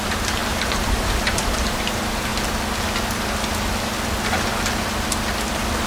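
Steady rain falling, with individual drops ticking irregularly on a surface, over a steady low hum.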